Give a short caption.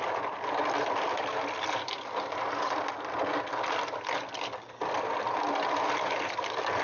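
A gloved hand swishing plastic lip gloss tubes and caps around in water in a plastic tub: dense clattering of plastic with water sloshing.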